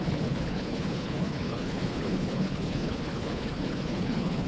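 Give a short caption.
Steady, low rumbling background noise with a faint hiss, unchanging and without any distinct sounds.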